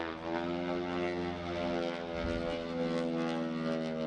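Propeller airplane flying low overhead: a loud, steady engine drone with several pitched tones that shift slightly in pitch near the start.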